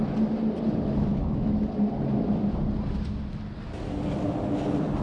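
Wind buffeting the microphone in a steady low rumble, over the steady hum of a bow-mounted electric trolling motor that steps up in pitch about four seconds in as it works to hold the boat in place.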